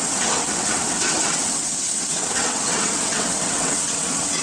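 Lobster pieces frying in a pan with cream over a gas burner, making a steady sizzling hiss.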